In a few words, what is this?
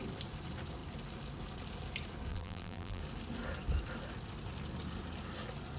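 spoon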